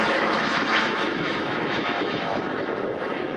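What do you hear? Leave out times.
Engines of radio-controlled model aircraft droning in flight.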